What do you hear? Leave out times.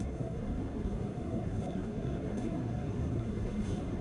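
Wind buffeting the microphone over ocean surf.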